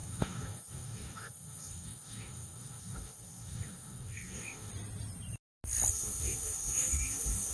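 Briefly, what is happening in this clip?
Open-air ambience: scattered bird chirps over a steady high hiss and a low rumble.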